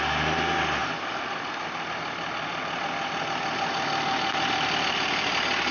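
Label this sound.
diesel truck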